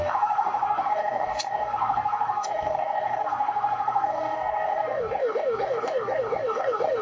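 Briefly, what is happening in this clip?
Police car siren sounding in a chase, switching modes: a slow rising and falling wail.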